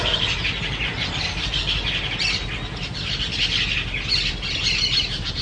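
Many birds calling at once: a busy, unbroken chorus of high chirps and twitters.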